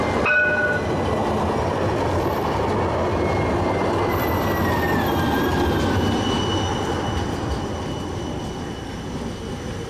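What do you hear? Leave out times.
Siemens Avanto tram-train passing on grass-covered track: its rolling noise swells to a peak and fades again.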